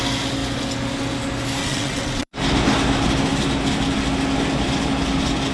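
APW conveyor toaster running with a steady hum from its fan and conveyor drive while its chain-link belt, shortened by one link so it sags less, is test-run. The sound cuts out for a moment about two and a half seconds in.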